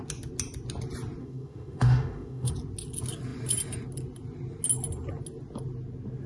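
Brass padlock and the keys on its keyring being handled: scattered small metallic clicks and jingles, with one louder knock about two seconds in as the shackle is closed.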